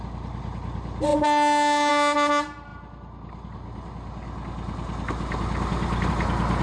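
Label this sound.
miniature train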